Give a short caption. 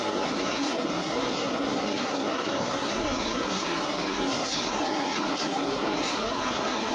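A steady mechanical hum with a faint whine.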